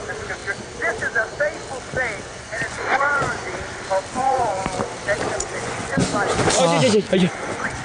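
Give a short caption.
Indistinct, low voices that cannot be made out, over a steady faint hiss.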